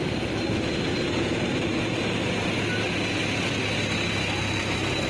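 Chicken pakora deep-frying in a large kadai of hot oil, the oil bubbling and sizzling steadily, with a steady low hum underneath.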